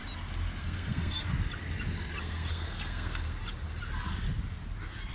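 A flock of gulls calling, many short scattered cries, over a steady low rumble.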